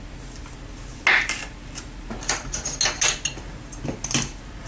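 A rigid clear plastic trading-card holder being handled: a few sharp plastic clicks and taps, the loudest about a second in, with smaller ones later.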